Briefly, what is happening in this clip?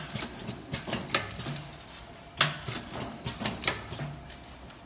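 Automatic flat-plate blister packing machine running through its cycle.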